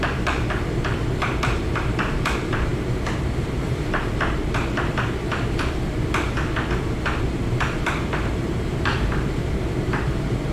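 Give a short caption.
Chalk writing on a blackboard.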